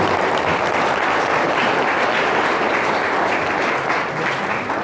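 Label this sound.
applause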